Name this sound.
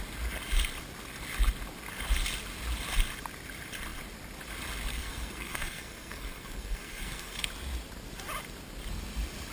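wading water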